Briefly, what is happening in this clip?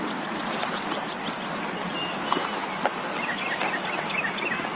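Outdoor ambience: a steady background rush with birds chirping and calling on and off throughout.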